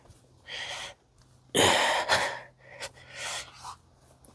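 A person breathing heavily: several noisy breaths in and out, the loudest about two seconds in.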